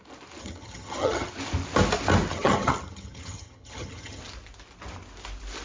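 Plastic shopping bag rustling and a cluster of three or four knocks a little past one and a half seconds in, as groceries are taken out of the bag and put into a kitchen cabinet.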